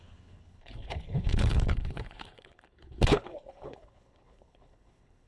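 Waterproof underwater camera being lowered into the sea. Its housing rubs and sloshes for about a second and a half, then gives one loud sharp knock, and after that there is only a steady muffled hiss under water.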